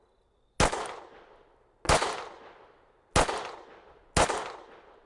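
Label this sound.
pistol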